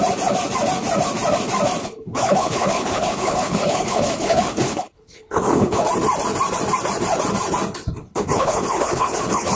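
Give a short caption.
Hacksaw cutting through a polycarbonate 5-gallon water bottle just below its neck: quick back-and-forth rasping strokes, broken by a few short pauses.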